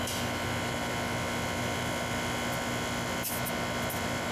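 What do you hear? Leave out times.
R-454B refrigerant blowing through a charging hose to purge the air out of it.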